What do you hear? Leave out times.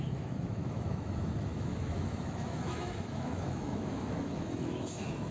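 Loud, steady road noise of a diesel car-carrier truck driving past at close range, engine and tyres on the road mixed with the rush of passing traffic.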